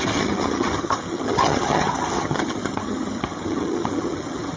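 Pages of a softcover manga doujinshi being turned and handled: faint paper rustling with a few soft ticks spread through.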